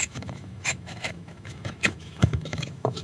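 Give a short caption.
Handling of a CD album's packaging: the contents sliding out of a tight cardboard slipcase, and a plastic CD case and booklet being set down, giving a series of light scrapes and clicks.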